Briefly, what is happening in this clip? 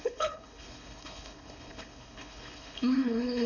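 A few faint clicks of a fork against the bowl while eating.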